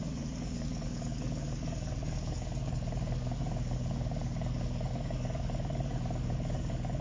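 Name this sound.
car engine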